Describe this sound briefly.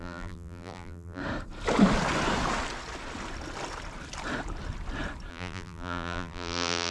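A man breathing hard from exertion, gasping and wheezing in quick repeated breaths.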